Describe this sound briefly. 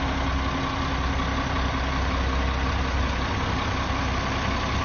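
A diesel engine idling steadily, a continuous low rumble with no change in speed.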